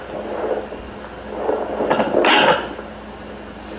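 A woman's short, breathy laugh, peaking about two and a half seconds in, over a faint steady low hum.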